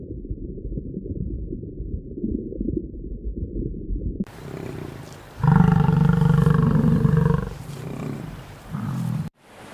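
A muffled low rumble, then a bison bellowing loudly once for about two seconds, with a few weaker grunts after it. Near the end, wind and surf take over.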